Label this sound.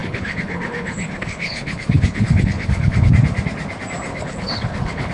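cat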